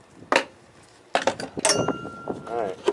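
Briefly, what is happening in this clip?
Hand tools clinking and knocking against the metal of a riding lawn mower while a bolt is worked on.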